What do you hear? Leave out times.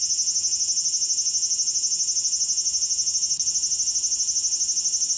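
Large brown cicada (aburazemi, Graptopsaltria nigrofuscata) singing close by.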